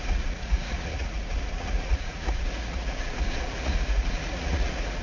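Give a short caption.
Wind buffeting the camera microphone in an uneven low rumble, over the hiss and slap of a windsurf speed board skimming across choppy water.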